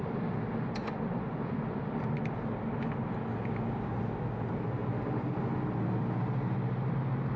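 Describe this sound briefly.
In-cabin sound of a 2021 Honda Civic Sport Hatchback cruising at about 55 mph: steady road and tyre noise, with the 1.5-litre turbocharged four-cylinder running low and even underneath.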